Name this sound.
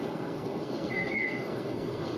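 bird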